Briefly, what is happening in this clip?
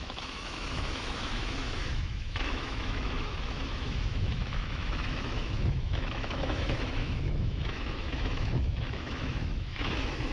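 Mountain bike riding fast down gravel and dirt trails: tyres rolling over loose stones and dirt under heavy wind rumble on the camera's microphone, with frequent brief dips in the noise.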